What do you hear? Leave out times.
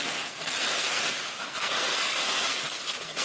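Mutton curry sizzling in a steel pan.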